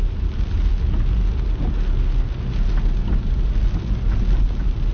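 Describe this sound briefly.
A car driving in the rain: a steady low rumble of engine and road, with the hiss of rain and wet tyres over it.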